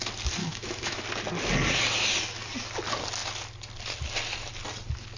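Crisp iceberg lettuce being bitten into and chewed, with leaves crackling and tearing in a run of short crunches; the loudest, longest crunch comes about one and a half seconds in.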